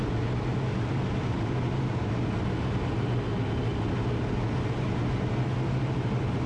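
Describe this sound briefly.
Air Tractor 802 agricultural plane's turboprop engine and propeller running steadily in flight, heard inside the cockpit: a loud low hum with a fainter steady whine above it.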